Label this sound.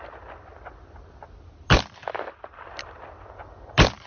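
revolver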